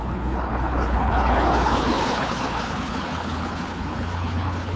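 A car passing close by on a wet road, its tyre noise swelling to a peak about a second in and then fading. Low wind rumble on the microphone runs underneath, heavier for a moment at the start.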